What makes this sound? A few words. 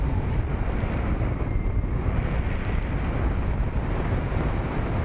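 RC plane motor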